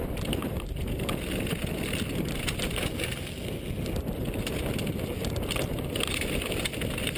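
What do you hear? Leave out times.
Mountain bike riding fast downhill on a gravel and dirt trail: wind buffeting a chest-mounted action camera's microphone over tyres crunching on gravel and the bike rattling.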